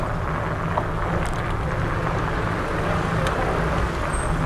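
Steady low rumble and city street noise picked up from a moving bicycle, with a couple of faint ticks.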